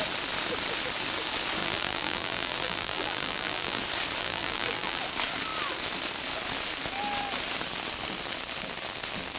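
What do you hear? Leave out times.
Ground fountain firework spraying sparks: a steady, dense crackling hiss, brightest in the high pitches.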